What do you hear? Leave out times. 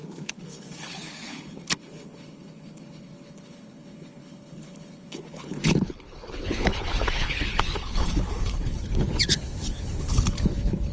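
Sounds aboard a bass boat on a lake.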